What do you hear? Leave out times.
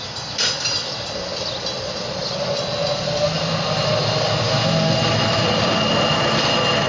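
Ford Super Duty hi-rail pickup truck rolling along the rails on its tyres and steel guide wheels. Its rolling noise grows steadily louder as it approaches, is loudest as it passes close by.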